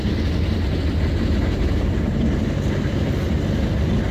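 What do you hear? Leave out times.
A vehicle on the move: steady road and engine noise with a strong low rumble.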